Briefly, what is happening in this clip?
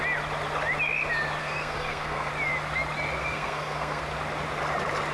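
Running water of a shallow river flowing over faster, broken water, with songbirds in the trees.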